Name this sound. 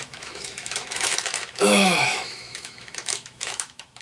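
plastic wrapper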